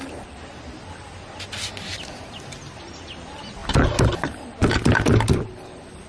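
A quiet background with a few faint chirps, then two quick clusters of sharp knocks and taps about three and a half and four and a half seconds in, and one more knock near the end, from food being prepared with a knife and a wooden mortar.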